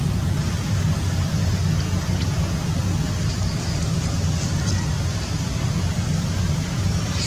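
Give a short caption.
Steady low rumble throughout.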